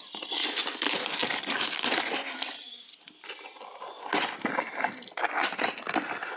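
A cardboard shipping box being pulled and torn open by hand: irregular rustling and crackling of cardboard and packing tape with a few sharp snaps, and a short lull about halfway through.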